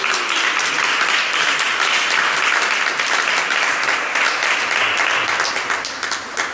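A small audience applauding, a dense patter of hand claps that slowly tapers off toward the end.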